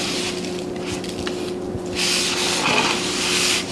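Beef roast crusted with coarse salt and pepper rolled and pressed across an aluminum sheet pan, the grains scraping against the metal as the meat picks up the loose seasoning. Two stretches of rubbing with a short pause about halfway.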